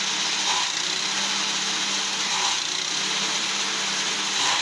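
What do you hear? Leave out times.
Small petrol engine driving a chaff cutter runs steadily.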